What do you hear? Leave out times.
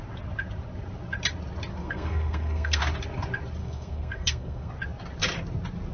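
Low, steady rumble of a moving road vehicle heard from inside the cabin, with scattered light clicks and knocks.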